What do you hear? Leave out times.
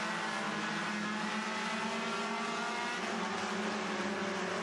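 A pack of front-wheel-drive Stinger-class compact race cars running hard on a dirt oval. Several engines overlap into a loud, steady din whose pitch keeps rising and falling as the drivers get on and off the throttle through the turns.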